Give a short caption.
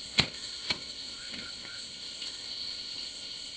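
Insects chirping in a steady high-pitched chorus, with a faster pulsing trill above it. A few sharp clicks break in.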